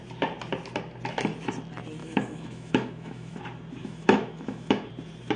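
Folded paper napkin rubbing olive oil around the inside of a plastic gelatin mould, with irregular soft scrapes and light knocks of plastic, a few louder ones in the second half.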